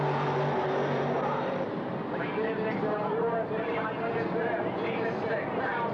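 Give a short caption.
A pack of dirt modified race cars' V8 engines running flat out together, a steady roar with held engine tones.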